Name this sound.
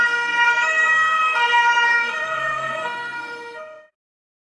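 police siren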